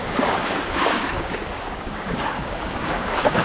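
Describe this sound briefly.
Water rushing and splashing along the hull of a Sun Odyssey 36i sailing yacht moving fast under sail, with a few louder splashes, and wind buffeting the microphone.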